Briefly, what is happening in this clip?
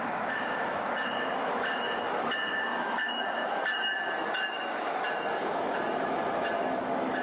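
NJ Transit locomotive's horn, an uploader-tagged K5LA, sounding in several blasts.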